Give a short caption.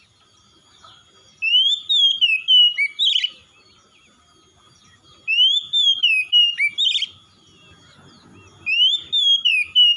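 Oriental magpie-robin singing.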